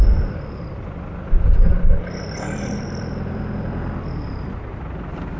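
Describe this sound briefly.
New Holland L85 tractor's diesel engine idling.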